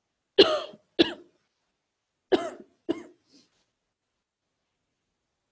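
A person coughing: two double coughs about two seconds apart, each a sharp cough followed by a weaker one.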